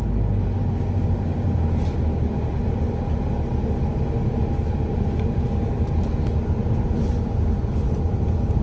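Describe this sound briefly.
Interior of an Alexander Dennis Enviro400 hybrid double-decker bus under way: a steady low rumble from the drivetrain and road with a constant high tone running through it, and frequent small rattles and clicks from the bodywork.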